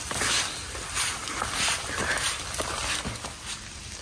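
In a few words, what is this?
footsteps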